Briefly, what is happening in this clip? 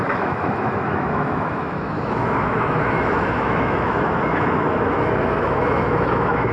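Heavy construction machinery running steadily, a diesel excavator and dump truck working gravel.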